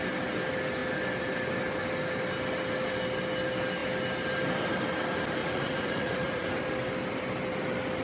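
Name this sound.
forging hammer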